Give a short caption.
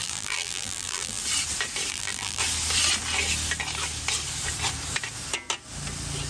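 Metal ladle scraping and clanking against a blackened iron wok as noodles are stir-fried over a charcoal stove, with the hiss of sizzling throughout.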